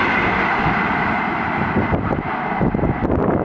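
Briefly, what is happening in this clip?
E402 electric locomotive and Thello passenger coaches passing at speed: a rushing noise swells as the train nears.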